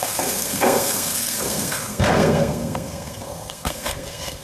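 Steaks sizzling on a gas grill, then a single loud thump about two seconds in, after which the sizzle is much fainter, with a few light clicks.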